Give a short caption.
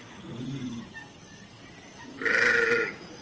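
Sheep bleating.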